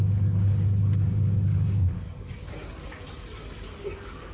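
Water running from a kitchen tap into a sink, under a low steady hum that cuts off abruptly a little over one and a half seconds in; after that only quieter splashing and handling sounds remain.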